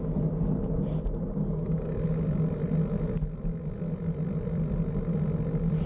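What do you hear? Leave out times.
Steady wind and road rumble picked up by a bicycle-mounted camera while riding.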